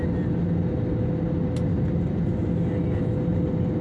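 Jet airliner cabin noise on approach to landing: the steady roar of the engines and rushing air with a steady droning tone, and a brief click about one and a half seconds in.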